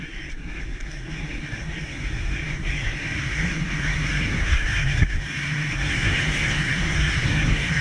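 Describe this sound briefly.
Wind rushing over a GoPro's microphone and skis running on snow as a skier in a tuck gathers speed down a short slope.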